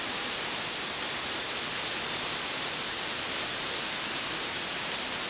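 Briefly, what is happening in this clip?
Waterfall: water falling in many thin streams down a broad rock face and splashing below, a steady, even rush with a bright hiss that does not change.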